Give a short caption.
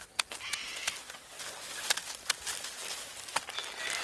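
Papery tree bark being pulled and torn from a trunk by hand: irregular sharp cracks and crinkling.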